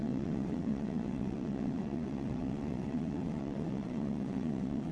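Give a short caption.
Moscow Metro Oka (81-760/761) train running between stations, heard from inside the car: a steady, unbroken rumble of wheels and running gear.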